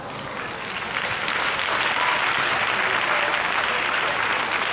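Audience applauding: a dense patter of many hands that builds about half a second in and holds steady, easing slightly near the end.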